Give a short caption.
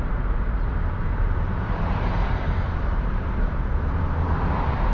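Steady road and engine noise of a moving car, a continuous low rumble.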